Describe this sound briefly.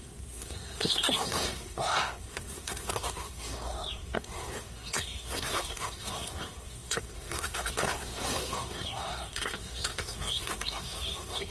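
Steel cleaver chopping grilled cow skin on a thick wooden chopping block.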